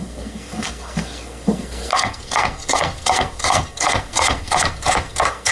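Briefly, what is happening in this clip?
Kitchen knife chopping raw sweet potato on a wooden cutting board.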